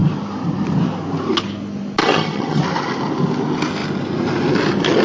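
Skateboard ollie down a short stair set: wheels rolling on concrete, a small click of the tail popping, then a loud sharp slap of the board landing about two seconds in. The wheels keep rolling after the landing, with another small click near the end.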